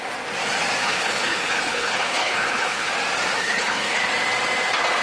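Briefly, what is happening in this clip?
Hydraulic lifting gear of a straddle-type car-lifting tow truck whining steadily over the running truck.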